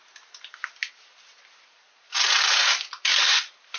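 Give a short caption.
Paper crinkling and rustling.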